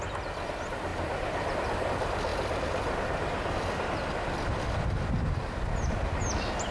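Intermodal freight train's container-laden well cars rolling past on the rails, a steady low rolling noise with a couple of louder low surges, as the last cars go by.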